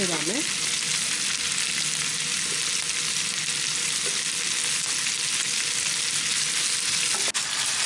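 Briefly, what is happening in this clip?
Prawns and vegetables stir-frying in a hot non-stick wok: a steady sizzle with the spatula scraping and ticking against the pan.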